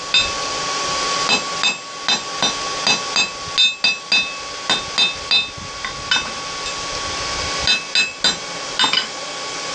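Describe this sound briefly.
Hand hammer striking hot 3/8-inch rebar on an anvil.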